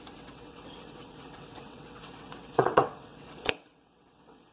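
Kitchen sounds over a stainless steel skillet: a low steady background, then two loud clattering knocks of utensils against the pan about three seconds in, and a sharp click after which the background noise drops away almost to silence.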